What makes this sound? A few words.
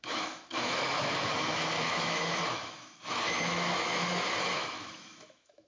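blender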